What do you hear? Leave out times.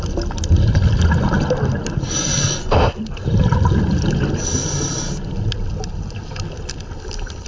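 Scuba diver breathing underwater through a regulator.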